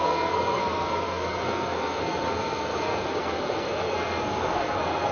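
Jet airliner on the apron: a steady rush of engine noise with a thin high whine that slowly drops in pitch.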